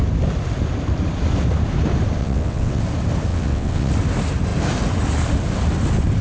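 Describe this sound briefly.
Wind buffeting the microphone on the deck of a sailing yacht under way, with the sea rushing past the hull.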